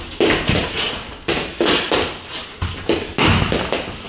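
A football being tapped rapidly between the feet, with trainers stepping on a hard floor: quick sharp knocks, about three a second, each with a short echo from a bare room.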